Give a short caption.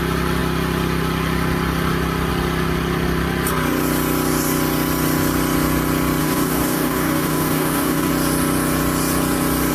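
Gas-engine pressure washer running steadily.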